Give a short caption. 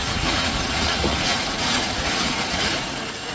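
Sawmill saw cutting through wood.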